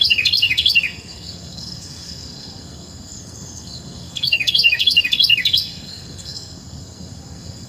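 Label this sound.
songbird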